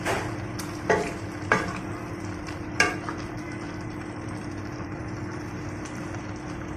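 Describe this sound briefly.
Wooden spatula and chopsticks stirring dry rice vermicelli into simmering broth in a stainless steel wok.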